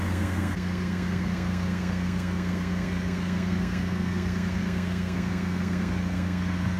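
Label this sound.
rail grinder engine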